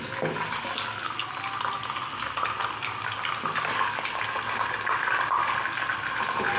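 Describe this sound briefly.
Fish heads and bones sizzling in hot ghee in a karahi: a steady frying hiss with scattered sharp crackles and pops.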